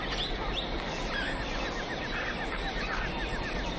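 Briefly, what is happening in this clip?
Natural forest soundscape: many birds chirping and trilling at random intervals, with insects buzzing, over a steady background hiss.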